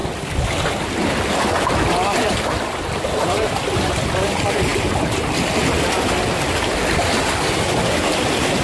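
Sea waves washing against shoreline rocks, with wind buffeting the microphone in a steady low rumble.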